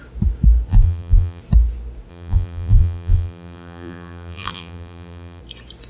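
Stylus tip tapping on an iPad Pro's glass screen: a run of about eight soft, dull taps, irregularly spaced, over the first three and a half seconds, then a few faint ticks.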